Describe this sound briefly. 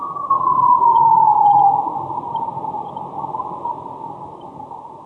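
A distant siren wailing.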